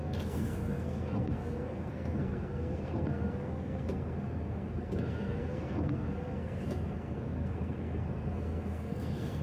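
Heavy goods truck's diesel engine idling, heard inside the cab, with a faint wavering whine that dips every second or so and a few short knocks, typical of the windscreen wipers sweeping.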